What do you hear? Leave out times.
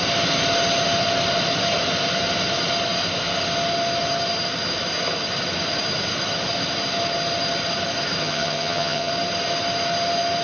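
Vacuum cleaner running steadily with a constant whine, its hose and brush attachment drawn over painted cabinet panelling to pick up sanding dust between coats.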